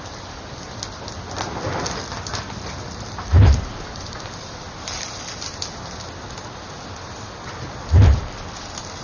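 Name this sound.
crackling noise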